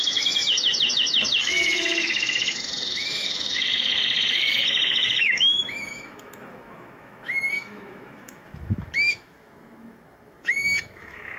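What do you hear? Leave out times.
Canaries singing.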